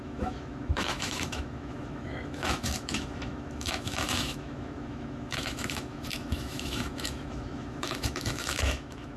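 Kitchen knife cutting and prying through the hard rind of a spaghetti squash on a wooden cutting board. Irregular crunching and scraping strokes come in short clusters every second or two, with the loudest knock about eight and a half seconds in as the squash comes apart.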